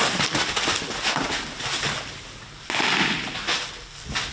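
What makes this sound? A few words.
impact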